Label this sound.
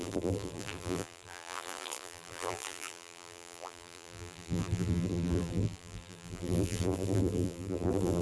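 water splashing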